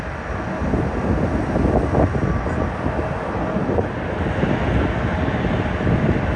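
Wind buffeting the microphone, with a few sharp pops, over a steady rumble of jet aircraft on the airfield. The rumble grows a little fuller about two thirds of the way in.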